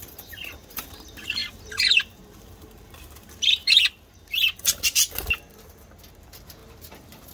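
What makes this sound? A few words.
budgerigar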